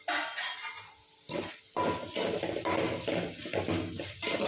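Slotted metal spoon stirring chopped okra in a metal frying pan, scraping and clinking against the pan while the food sizzles. A couple of single strokes come first, then about two seconds in it turns into continuous, vigorous stirring.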